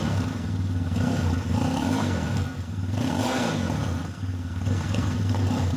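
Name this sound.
motorcycle exhaust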